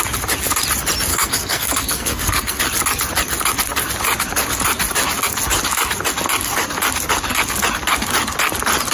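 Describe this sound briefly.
Footsteps on asphalt.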